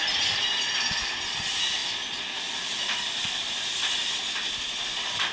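Big Thunder Mountain Railroad roller coaster train running along its track through a tunnel: a steady rushing hiss with scattered clicks from the wheels and track, and one sharp click about five and a half seconds in.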